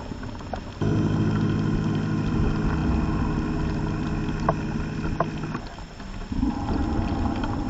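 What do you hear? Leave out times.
Scuba diver breathing through a regulator underwater: a hissing inhale.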